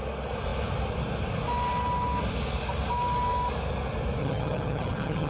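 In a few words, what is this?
track loader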